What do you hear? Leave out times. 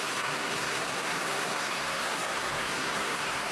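Mountain stream running steadily over rocks: an even rushing hiss of water.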